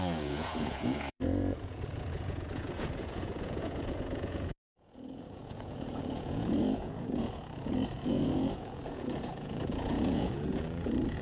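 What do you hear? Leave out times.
Enduro dirt-bike engines revving hard on rough terrain, the pitch rising and falling with the throttle.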